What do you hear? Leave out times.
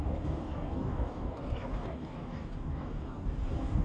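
Wind buffeting the microphone outdoors, a steady low rumble.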